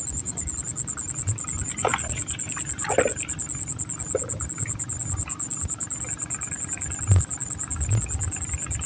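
Steady, high-pitched pulsing insect trill over a low rumble, with a few brief rustles early on and a single sharp knock about seven seconds in.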